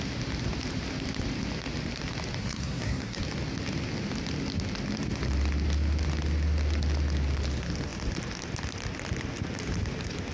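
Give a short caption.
Rain falling steadily.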